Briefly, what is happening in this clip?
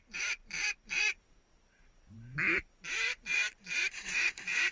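Canada goose calls blown by hunters: several runs of rapid, evenly spaced clucks and honks, many notes breaking sharply from low to high, with short pauses between the runs.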